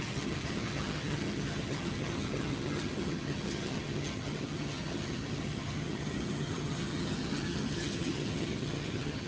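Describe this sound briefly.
Manifest freight train's cars rolling past, a steady rumble with the wheels clicking over the rail joints.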